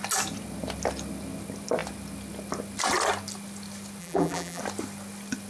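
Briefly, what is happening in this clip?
Person drinking from a plastic soda bottle.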